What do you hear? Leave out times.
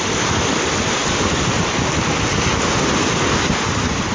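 Small ocean waves breaking and washing through shallow surf in a steady rush, with wind buffeting the microphone.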